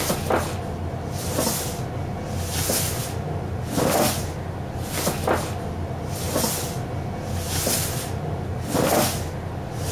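A kitten inside a paper shopping bag: soft hissing sounds repeat about once every second and a quarter, with a few light clicks among them.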